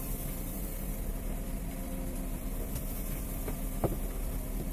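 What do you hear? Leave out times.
A small fishing boat's engine running steadily with a constant low hum while the longline is hauled in over the line hauler.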